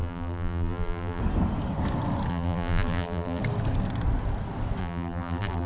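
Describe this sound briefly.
Wind buffeting the microphone as a steady low rumble.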